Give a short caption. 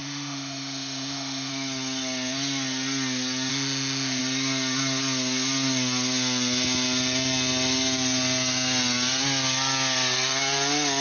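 Two-stroke dirt bike engine climbing a muddy trail at steady revs, growing louder as it comes closer.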